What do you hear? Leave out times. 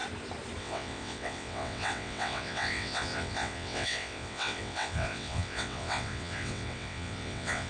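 Plastic spoon tapping and scraping against a plate in quick, irregular clicks.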